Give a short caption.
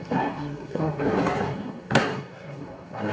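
Indistinct chatter of several people talking at once in a large hall, with a few sharp clicks among it.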